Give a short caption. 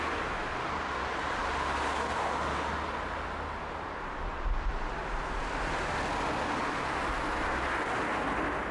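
Street traffic: a steady wash of car engines and tyres with a low rumble underneath.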